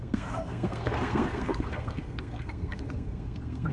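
Pool water sloshing and trickling as a person wades and pushes an inflatable float through it, with small splashes and drips; it swells briefly about a second in.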